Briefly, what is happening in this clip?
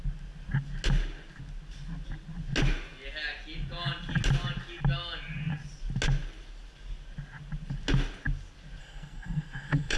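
Sledgehammer blows on a Keiser forcible-entry machine.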